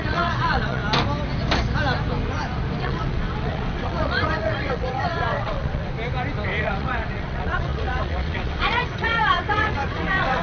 Ln., Xizang Rd., Wanhua Dist., Taipei City - The voices of vendors selling
in the traditional market, traffic sound, The voices of vendors selling
28 April 2017, 16:47